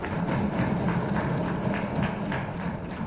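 Assembly members thumping their desks in dense, irregular knocks, the customary applause in an Indian legislature, over a murmur from the chamber.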